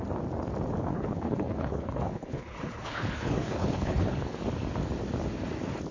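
Longboard wheels rolling at speed over an asphalt path, a continuous rumble, with a brief higher hiss about two and a half seconds in.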